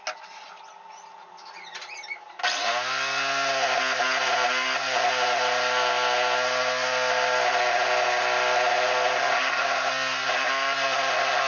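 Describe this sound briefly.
Homemade mini scroll saw running, its blade cutting thin fibreboard with a steady mechanical drone and hiss.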